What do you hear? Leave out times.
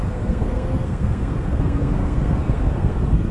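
Wind buffeting the microphone of a camera mounted on the roof of a moving car, over a low, uneven road rumble.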